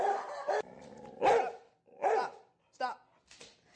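Dog barking: three short barks a little under a second apart, the first about one and a half seconds in.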